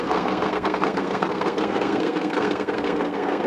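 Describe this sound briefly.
Drag racing cars' engines revving hard and accelerating down the strip one after another, the pitch climbing and dropping again with each gear change.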